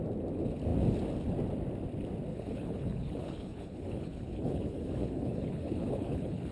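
Steady low rumble of wind buffeting the camera's microphone, with no reel drag or other distinct sound above it.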